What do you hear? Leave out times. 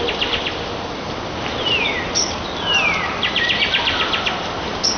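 Backyard songbirds singing: repeated downward-slurred whistles and fast, even trills, several birds overlapping, with lower calls now and then.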